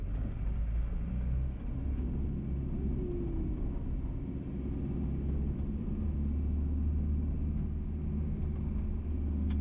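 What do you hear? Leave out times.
Car being driven, heard from inside the cabin: a steady engine drone under even road and tyre noise, with the body vibrating.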